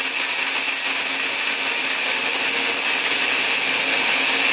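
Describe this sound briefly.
Short-circuit MIG welding arc of a Boa308i bore welder (.035 wire at 17.6 V), burning inside a small bore as a steady, dense crackle with a steady low hum beneath it.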